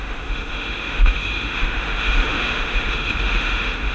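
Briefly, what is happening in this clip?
A mountain bike running fast down a dry dirt trail, with wind rumbling on the helmet-mounted microphone.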